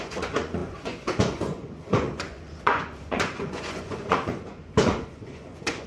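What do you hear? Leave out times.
Irregular knocks and clatter of wooden screen-printing frames being lifted and set down on printing tables during manual screen printing.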